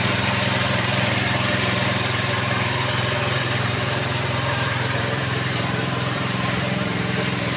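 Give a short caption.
Small engine running steadily at an even speed.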